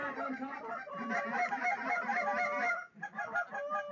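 Rapid, overlapping Canada goose honks and clucks, many short calls a second, easing briefly about three seconds in before picking up again.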